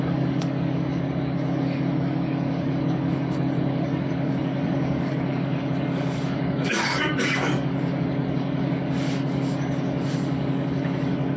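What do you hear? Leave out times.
A transit bus's engine idling with a steady low hum, heard from inside at the front of the bus.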